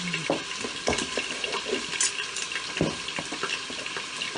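Beef searing in a Pampered Chef Quick Cooker with a steady sizzle. Knife blades knock on cutting boards about four times, loudest near the end.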